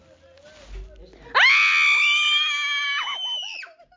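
A young girl screams in fright at being startled: one long, high-pitched scream that starts suddenly about one and a half seconds in and lasts about two seconds.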